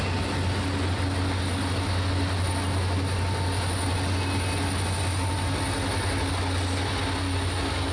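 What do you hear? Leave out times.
Double-stack intermodal freight cars rolling past with steady wheel-on-rail noise.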